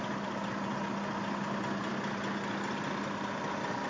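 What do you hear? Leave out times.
1996 Peterbilt 379 semi truck's diesel engine idling steadily, heard up close.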